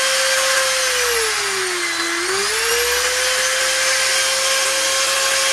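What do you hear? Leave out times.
Corded electric drill running steadily in a wooden jig, turning a flexible shaft to a rotary-tool handpiece.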